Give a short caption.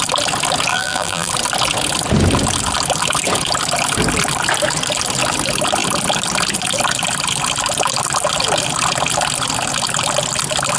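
Water running from the spout of a stone wall fountain, a steady splashing and trickling hiss.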